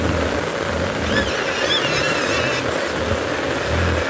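Steady rain hiss, with a few short, high, wavering squeals from piglets about a second in.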